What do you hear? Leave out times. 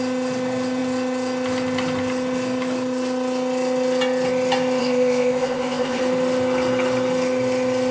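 Valve seat cutting machine running with a steady, even hum as the valve seats of a Chrysler 440 big-block cylinder head are cut.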